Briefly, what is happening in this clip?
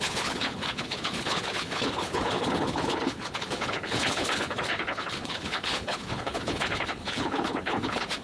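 Paint being brushed and scraped across a large canvas: a continuous rough swishing and scraping with many small irregular clicks.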